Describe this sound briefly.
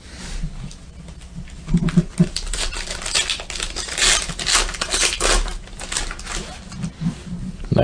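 A trading-card pack wrapper being torn open and crinkled by gloved hands.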